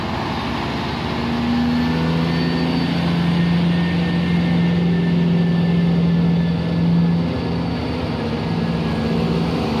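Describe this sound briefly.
Class 170 Turbostar diesel multiple unit with its underfloor diesel engines idling at the platform.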